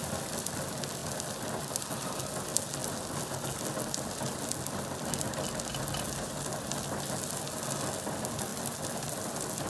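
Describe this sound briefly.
An egg omelette sizzling and crackling in oil on an iron tawa.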